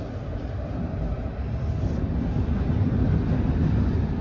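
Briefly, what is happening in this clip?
Paris Métro train running.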